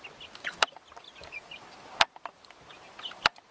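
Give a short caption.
A small flock of chickens clucking softly as they feed, with many short calls and scattered light taps.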